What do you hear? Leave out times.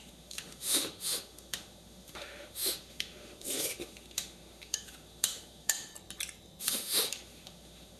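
Metal spoon scraping and clinking against a ceramic bowl of baked beans as it is scooped and eaten from, in short separate bouts, with chewing and mouth sounds of eating between.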